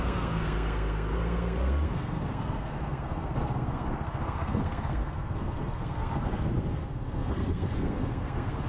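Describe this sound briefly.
Riding sound of a Yamaha MT-15 motorcycle: engine running with road and wind rumble, in short clips that change abruptly several times.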